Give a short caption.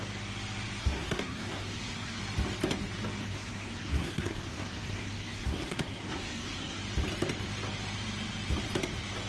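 Cap assembling machine running.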